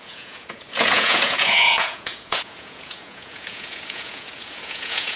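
Dry branches and sticks crackling and snapping: a loud crash of dry wood about a second in, then three sharp cracks in quick succession.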